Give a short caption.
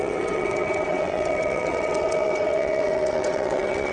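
Model train running on its track: a steady electric motor whine, with the rumble and occasional clicks of a string of coal hopper cars rolling past.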